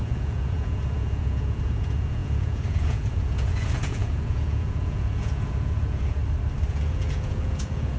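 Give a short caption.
Route bus running along a road, heard from inside the cabin at the front: a steady low rumble of engine and road noise.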